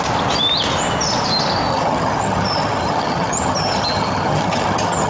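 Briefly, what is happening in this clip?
Woodland ambience: small songbirds chirping and twittering in short high notes, scattered throughout, over a steady faint hiss.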